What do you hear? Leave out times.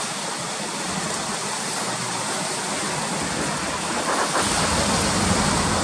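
Latorytsia river water rushing over shallow rapids: a steady rushing noise.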